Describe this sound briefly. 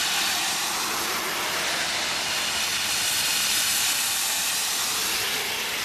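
Transit bus engine running with a low steady drone as the bus drives along a wet road, over a continuous hiss of tyres on wet pavement and spray that swells and fades several times.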